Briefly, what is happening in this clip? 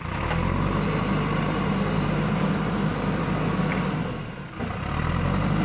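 JCB backhoe loader's diesel engine running steadily under working load as the machine drives and works its front bucket in loose soil. The sound dips briefly a few times.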